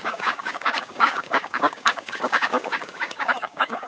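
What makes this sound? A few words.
duck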